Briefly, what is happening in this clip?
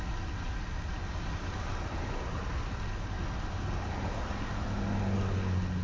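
Steady rush of wind and tyre noise from a road bicycle coasting fast downhill.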